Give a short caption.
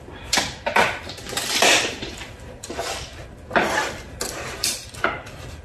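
Cut pieces of lumber being handled and measured on a work bench: irregular knocks, clicks and short scrapes.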